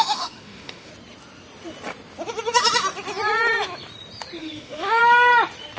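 Beetal goat kids bleating: three high calls, the first two quavering and the last steadier.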